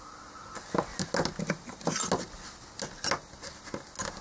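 Irregular sharp clicks and taps of multimeter test probes and hard-drive controller circuit boards being handled, starting about half a second in.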